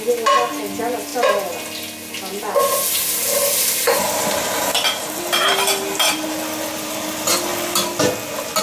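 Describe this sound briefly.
Chopped vegetables and garlic frying in oil in a stainless steel pot, with a metal ladle clinking and scraping against the pot as it stirs.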